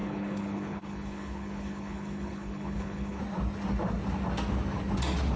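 Beko WRE6512BWW washing machine humming steadily as the drum turns. From about three seconds in, low thuds build up, and near the end they turn into loud, rapid knocking as the machine jumps on the spin burst.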